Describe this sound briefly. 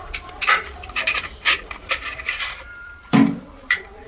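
Irregular clicks, taps and knocks of hard parts being handled.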